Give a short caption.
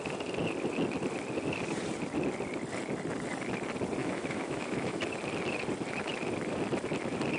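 Yamaha motorcycle's engine running steadily while riding at cruising speed, mixed with road and wind noise.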